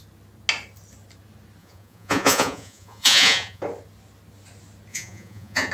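Kitchen utensil clatter: a wooden spoon stirring and knocking against a stainless steel pot, then being set aside as a jar is picked up, heard as a string of separate knocks and clinks with the loudest a short clatter about three seconds in.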